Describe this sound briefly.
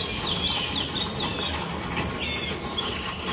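Outdoor country ambience: many birds chirping and singing in short phrases, over a steady high-pitched insect drone and a faint low rumble.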